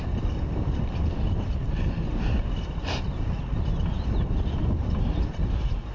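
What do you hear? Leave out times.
Wind rushing over the microphone of a GoPro Hero 3 on a moving bicycle, a steady low rumble, with a few brief higher clicks now and then.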